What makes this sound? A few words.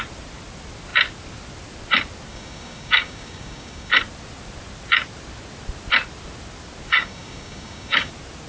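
clock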